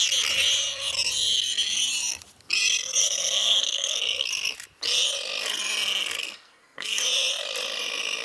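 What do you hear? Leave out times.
Warthog squealing in distress over and over while a leopard holds it down: loud long squeals, one after another with short breaks between them.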